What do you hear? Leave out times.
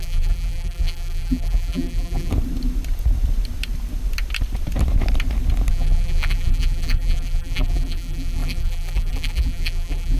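Underwater ambience heard through a submerged camera: a steady low rumble with scattered sharp clicks and crackles.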